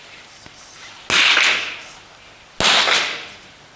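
Two .22 rimfire smallbore target-rifle shots, about a second and a half apart, each sharp crack followed by a short ringing echo in the hall.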